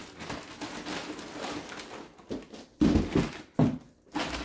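Packaging rustling and crinkling as packages are handled, with three short thuds in the middle, the first the loudest.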